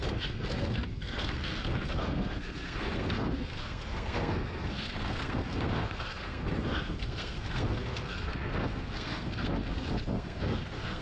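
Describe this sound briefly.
Mountain bike descending a dry dirt trail at speed: wind buffeting the camera microphone over the rush of knobbly tyres on dirt, with frequent rattling knocks from the bike over roots and bumps.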